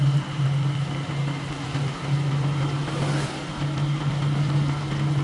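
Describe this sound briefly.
A vehicle engine running steadily while travelling along the road, a low, even hum.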